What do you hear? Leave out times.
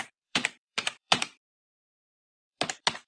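Computer keystrokes, one sharp clack per letter as text is typed.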